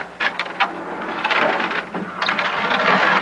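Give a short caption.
Men working a long wooden plank as a lever under a wagon: a few sharp wooden knocks.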